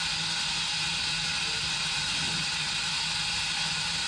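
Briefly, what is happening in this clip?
A small steam locomotive letting off steam in a steady, loud hiss.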